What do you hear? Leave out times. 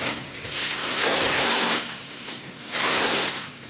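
Plastic stretch wrap and bubble wrap crinkling and rustling in irregular bursts as they are handled and pulled off an office chair.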